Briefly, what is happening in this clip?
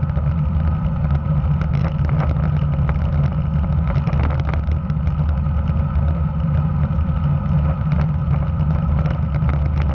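Wind rushing over a camera microphone mounted just below a road bike's handlebars while riding, a steady loud low rumble, with scattered short knocks from road bumps carried through the mount.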